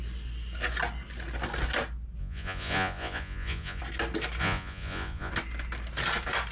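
Irregular clicks, taps and plastic rattles of hands handling an RC buggy as its plastic body is taken off the chassis.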